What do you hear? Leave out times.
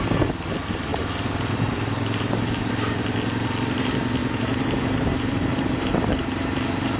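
Motorcycle engine running at a steady cruise.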